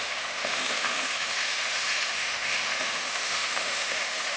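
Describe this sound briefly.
Nalleru (veld grape) stems sizzling in a hot clay pot, with a steady frying hiss as they are stirred with a wooden spatula.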